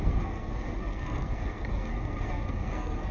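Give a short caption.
Steady wind rumble on the microphone of a moving camera.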